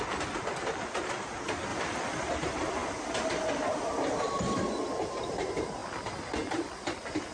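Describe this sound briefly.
New York City Subway 1 train (R62A cars) running on steel rails: wheels clicking over rail joints.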